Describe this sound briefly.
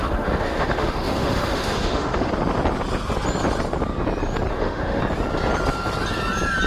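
Wind rushing over the microphone together with the steady rumble of a roller coaster mine train rolling along its track at speed.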